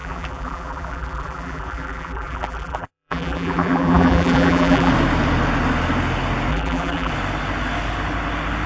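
Diesel tractor engine running, with a steady hum. It cuts out briefly about two and a half seconds in, then comes back louder with a low engine drone that swells and slowly fades.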